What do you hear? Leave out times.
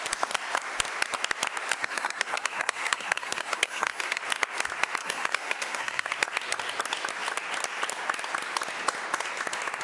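Sustained applause from a room full of people standing and clapping at once, starting suddenly and holding steady.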